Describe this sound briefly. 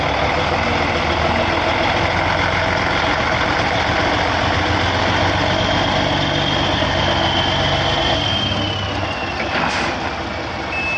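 Heavy diesel engine running steadily.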